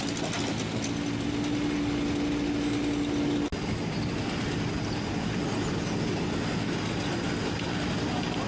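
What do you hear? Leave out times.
Optare Versa single-deck bus's diesel engine idling.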